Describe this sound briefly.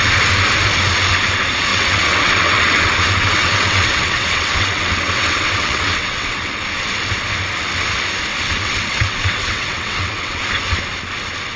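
Wind buffeting the microphone and skis hissing over groomed snow during a fast downhill ski run, with a low rumble and a hiss.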